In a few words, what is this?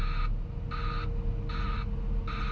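reversing alarm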